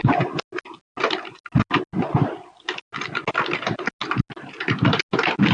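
Computer keyboard being typed on fast: a faint, quick, irregular run of key clicks with short gaps between words.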